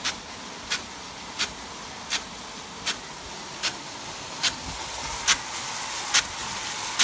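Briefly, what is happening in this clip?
Nelson SR150 big gun sprinkler running: its drive arm clacks in a steady rhythm as it is knocked in and out of the water stream, over the constant hiss of the jet.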